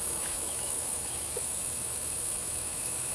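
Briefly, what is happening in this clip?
Steady high-pitched hiss with a faint low hum underneath and no distinct event: background noise of the narration recording.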